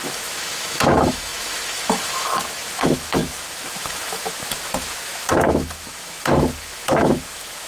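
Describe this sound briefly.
Roast lamb being pulled apart by hand on a steel tray.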